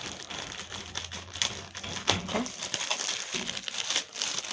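Plastic courier mailer crinkling and rustling as hands pull it open and slide a cardboard box out of it, with a few sharp crackles.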